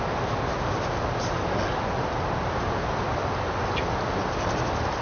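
Steady outdoor background hiss, with a few faint soft scratches of a paintbrush being dabbed and stroked across the painted surface.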